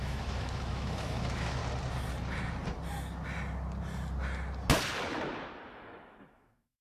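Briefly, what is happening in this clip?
Garbage truck engine running with a steady low rumble while its lifting arm raises and tips a wheelie bin.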